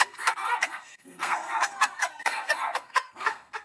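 People laughing in a quick run of short ha-ha sounds, with a brief break about a second in.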